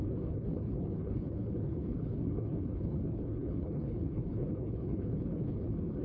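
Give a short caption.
Steady noise of a jet airliner in flight, heard from inside the cabin: engines and rushing air.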